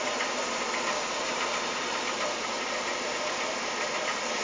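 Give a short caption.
A 20-inch Davis and Wells bandsaw running steadily, its motor and belt-driven pulley making an even mechanical noise.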